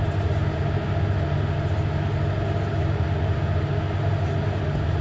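Steady low hum with a faint even hiss: room background noise, with no distinct events.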